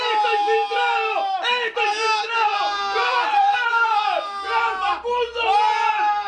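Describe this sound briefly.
Men yelling in celebration of a goal: loud, unbroken shouting with no words, the pitch repeatedly swooping down.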